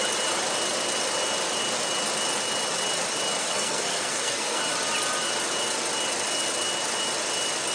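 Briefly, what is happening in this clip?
Milky Way twin roller coaster, one standing and one sitting train side by side, climbing the lift hill: a steady rushing mechanical noise with a faint high whine held throughout.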